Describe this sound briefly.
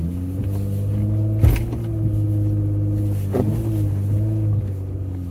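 Jeep Gladiator's engine heard from inside the cab while driving an off-road trail, its pitch rising and falling with the throttle. About eight sharp clicks or knocks cut in at irregular intervals.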